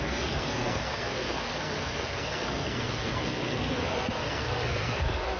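Shallow creek water running over rocks: a faint, steady rush.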